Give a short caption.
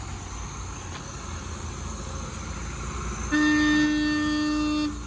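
Low rumble of vehicle engines.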